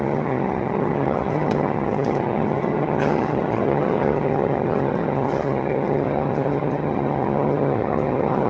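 Singapore MRT train running between stations, heard from inside the car: a steady, loud rumble of wheels on rail and traction motors, growing a little louder near the end.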